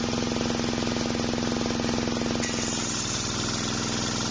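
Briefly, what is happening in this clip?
Engine-driven homemade circular sawmill running steadily while its big blade rips through an old waru (sea hibiscus) log.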